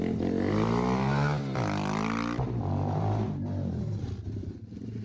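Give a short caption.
Kayo 125 YX pit bike's single-cylinder four-stroke 125 cc engine revving up and down as it is ridden, the throttle opened and closed again and again.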